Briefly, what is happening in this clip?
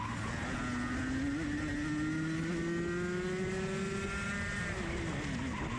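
Rotax Max 125cc two-stroke kart engine at race pace, heard on board.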